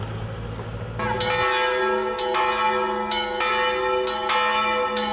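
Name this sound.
church bell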